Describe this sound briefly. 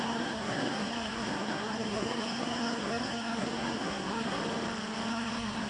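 Hubsan X4 Pro H109S quadcopter's motors and propellers whining steadily, the pitch wavering as the motor speeds shift.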